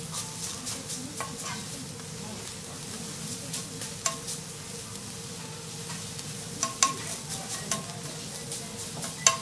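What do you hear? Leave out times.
Rice sizzling in butter on a hot teppanyaki griddle while steel spatulas scrape and clack against the plate, working the rice with many short sharp strikes.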